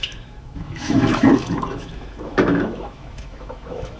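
A sink full of water draining through a newly installed garbage disposal once the stopper is pulled, with loud gurgles about a second in and again near two and a half seconds. It is the draining stage of a water test on the disposal's plumber's-putty flange seal.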